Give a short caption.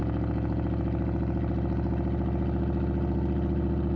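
1997 Ford F-150's 5.4 Triton V8 running through true-dual pre-cat straight pipes while driving, picked up at the rear bumper near the exhaust tips.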